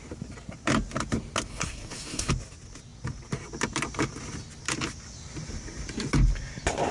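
Plastic clicks and knocks of a Mazda 3's centre-console trim piece being worked down and snapped into its clips over the parking brake lever: a string of sharp taps, the loudest knock about six seconds in.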